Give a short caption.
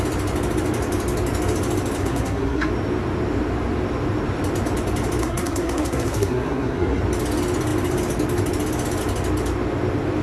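Ratchet of a marine emergency generator's mechanical spring starter clicking rapidly as the cranking handle is turned to wind the spring, in long stretches broken by a couple of brief pauses, over a steady machinery hum.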